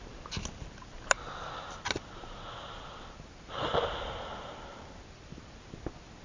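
Two breaths through the nose, airy and close to the microphone, each about a second and a half long, with a few sharp clicks from handling.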